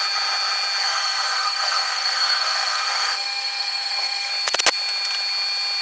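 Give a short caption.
Metal lathe running steadily, with a whine of several fixed tones, while a twist drill in the tailstock chuck bores into a spinning steel rod.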